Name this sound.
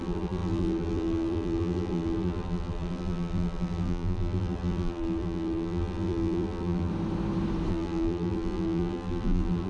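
excavator engine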